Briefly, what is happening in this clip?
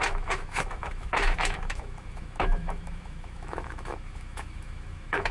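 A tarot deck being shuffled by hand: four longer bursts of cards rustling and flapping against each other, with many short taps and clicks of cards between them.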